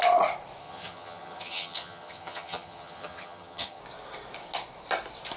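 Magic: The Gathering cards being flipped through and set down on a wooden tabletop: a few sharp card snaps and taps, spaced roughly a second apart. A brief steady tone sounds right at the start.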